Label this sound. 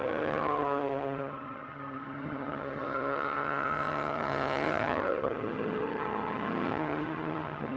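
race car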